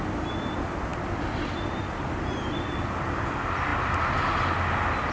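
Freight train of tank cars rolling along the track, a steady low rumble of wheels on rail that swells about three and a half seconds in.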